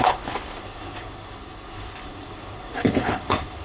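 A metal spoon clicking and scraping against containers while sugar is spooned into a jug of kefir, in two short bursts: once at the start and a quicker cluster of clicks about two and a half seconds in.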